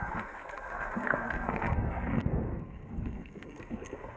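Underwater sound from a camera moving through the water over a reef: a steady rushing of water with a low rumble that swells around the middle, and scattered faint clicks.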